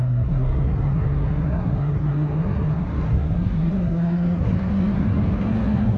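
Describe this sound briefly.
Sport motorcycle engine heard from on board while riding: the engine note rises as the bike pulls away, holds fairly steady while cruising.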